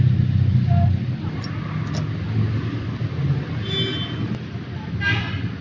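Diesel engine idling steadily with a low, even rumble.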